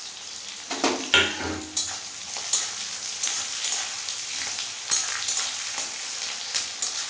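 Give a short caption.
Sliced onions sizzling in hot oil in a kadai, stirred with a flat metal spatula that scrapes and knocks against the pan.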